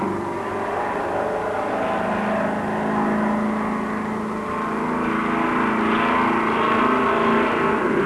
Soundscapes > Urban
Loud truck muffler
One of Whitehorse, Yukon’s many, many "truckwits" accelerates in the medium distance on an otherwise quiet August evening. Recorded on a Zoom H2n in 150-degree stereo mode.
accelerate, riverdale, engine, yukon, muffler, whitehorse, field-recording, truck